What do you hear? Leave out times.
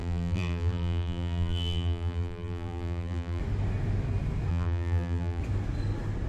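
Busy street ambience: a steady low rumble of traffic under background chatter of voices.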